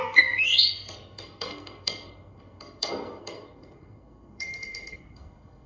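A baby monkey gives a quick run of about four high-pitched squealing calls, each gliding up and down. A scattering of sharp taps or clicks follows, and near the end a brief faint squeak.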